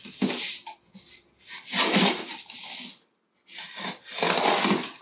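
Cardboard shipping box being handled and cut open: packing tape scraped and sliced with a small blade, and the cardboard flaps rubbed and pulled apart. It comes as scraping and rustling bursts, with a brief pause about three seconds in.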